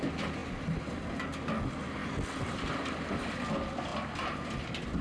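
Heavy earthmoving machinery at work: a diesel engine running steadily under load, with irregular rattling, clanking and crunching of gravel and rock.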